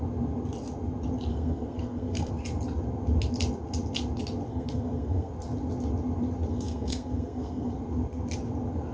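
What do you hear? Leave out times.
Cooked shrimp shells being peeled apart by hand and eaten close to the microphone: many sharp clicks and crackles of shell and chewing, scattered irregularly, over a steady low hum.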